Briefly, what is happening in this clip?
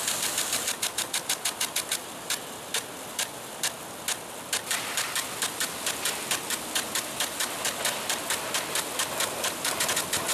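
Impact sprinkler ticking in a rapid, even rhythm over the hiss of its water spray.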